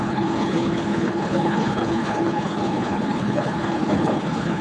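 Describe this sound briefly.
KiHa 120 diesel railcar running along the line, heard from inside the car: a steady engine drone with a few constant hum tones over the rumble of wheels on rail.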